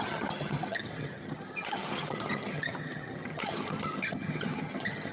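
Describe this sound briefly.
Badminton rally in an arena: a rapid, irregular run of sharp racket strikes on the shuttlecock.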